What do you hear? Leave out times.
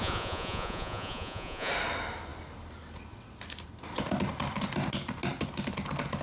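Typing on a computer keyboard.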